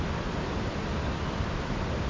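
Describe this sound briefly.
Waterfall cascading over a broad rock slab: a steady rush of whitewater.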